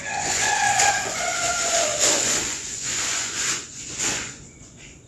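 Cardboard cosmetic boxes rustling as they are handled, in several short bursts. Near the start there is a drawn-out call in the background, falling in pitch and about a second and a half long.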